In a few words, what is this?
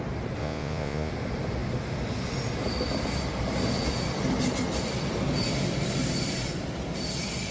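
freight train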